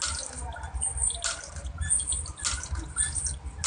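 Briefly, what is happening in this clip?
Mini water-wheel fountain: water trickling and splashing from a bamboo spout over the wheel into the tub.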